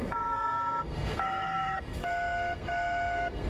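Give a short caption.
Autorack freight train rolling past with a steady low rumble.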